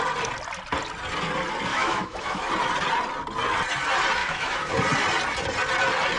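Milk sloshing and churning in a large steel pot as it is stirred with a long metal paddle while rose syrup is mixed in: a steady watery rushing.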